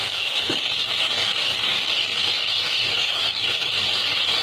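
Onion, tomato and capsicum masala sizzling steadily in a hot steel kadhai, with freshly poured soy sauce, and a small tap about a second in.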